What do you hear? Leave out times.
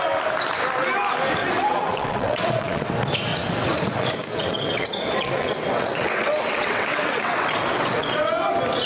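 A basketball being dribbled on a hardwood gym floor, with voices of players and spectators in a large gym.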